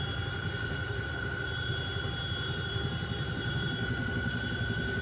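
Steady engine and rotor-free cabin-style drone of an aircraft heard from on board, with a constant high whine over a rushing noise bed.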